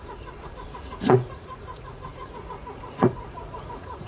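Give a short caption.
A heavy cleaver knocking on a wooden chopping board as bitter melon is cut: a few separate sharp knocks.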